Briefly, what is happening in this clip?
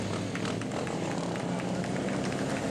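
Enduro motorcycle engines running and revving amid a crowd's chatter.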